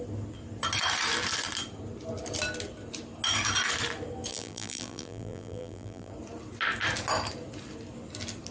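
Metal cutlery clinking and scraping against a small ceramic bowl and a glass mixing bowl as ingredients are scraped in and the salad is stirred. It comes in four short bursts of clatter, the loudest about three seconds in.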